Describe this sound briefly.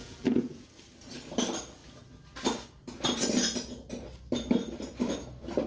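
Metal tools and small parts clinking and clattering as they are handled, in an irregular series of sharp knocks.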